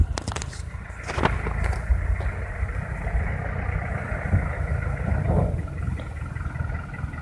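Diesel engine of a light dump truck running as the truck moves slowly across loose ground, a steady low rumble, with a few sharp clacks a second or two in.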